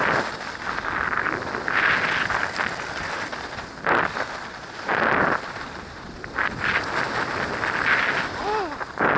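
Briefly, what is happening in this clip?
Wind rushing over the microphone of a goggle-mounted camera on a downhill ski run, with skis scraping packed snow; it surges louder in long stretches as speed builds.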